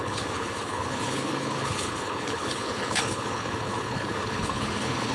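Handling of a quilted fabric baby bag as a stainless-steel thermos flask is tucked into it, over a steady background hum. One sharp click about three seconds in.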